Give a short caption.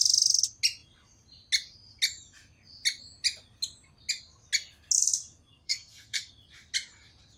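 Blue nuthatch calling.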